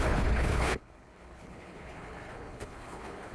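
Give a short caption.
Loud, rough noise with a low hum underneath, the camera's own sound of the struggle in the shop.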